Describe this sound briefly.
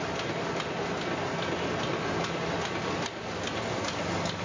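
Ryobi 524 HE four-colour sheetfed offset printing press running: a steady mechanical clatter with a dense patter of rapid clicks.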